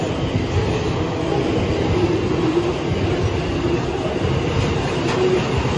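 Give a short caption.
Freight train container wagons rolling past at speed, with a steady rumble of wheels on rail.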